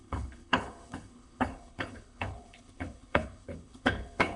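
Sharp metallic ticks at an even pace of about two to three a second, from hand-tool work on a Case IH Magnum 7250's Cummins engine while its pistons and connecting rods are being fitted.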